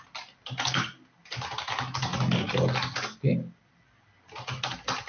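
Computer keyboard typing: quick runs of keystrokes, with a short pause about three and a half seconds in.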